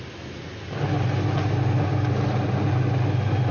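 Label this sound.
washing machine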